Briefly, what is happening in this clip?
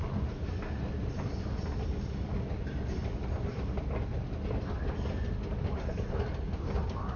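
Steady low rumble of an underground MRT station, with faint voices now and then.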